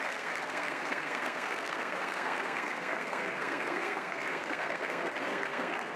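Audience applauding, a steady, dense clapping that neither builds nor fades.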